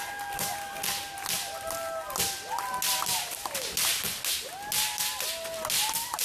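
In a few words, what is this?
whip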